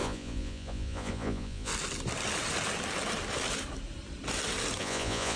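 Tissue paper and a paper insert rustling and crinkling as a shoe box is unpacked, in two spells. A sharp knock near the end.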